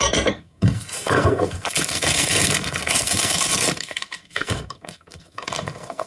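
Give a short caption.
Cardboard meal-kit box being handled and its plastic packaging torn open: loud rustling, crinkling and tearing in spurts, between quieter light handling clicks.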